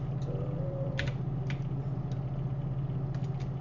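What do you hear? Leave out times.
Computer keyboard keystrokes.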